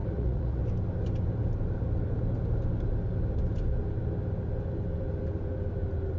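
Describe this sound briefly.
MAN Lion's Coach engine and drivetrain running under way with a steady low rumble.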